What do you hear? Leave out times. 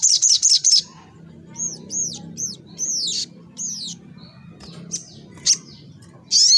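Caged male sunbird (sogok ontong) singing.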